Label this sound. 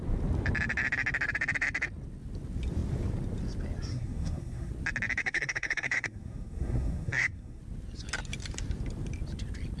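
duck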